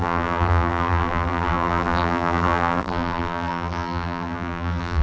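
Outdoor ambience at a railway station platform: a steady hiss and rumble, with a few faint high chirps in the second half and a brief dropout about three seconds in.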